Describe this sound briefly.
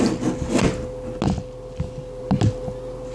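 Handling noise.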